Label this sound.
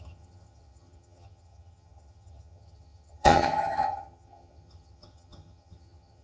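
pot lid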